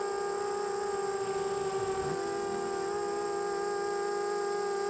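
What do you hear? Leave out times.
Motors and propellers of a GT250 FPV racing quadcopter whining steadily in flight.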